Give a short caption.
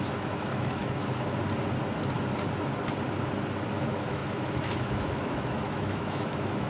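Scissors snipping slits into a sheet of craft paper, short crisp cuts at irregular intervals, over a steady background hum.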